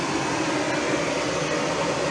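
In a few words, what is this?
gas burner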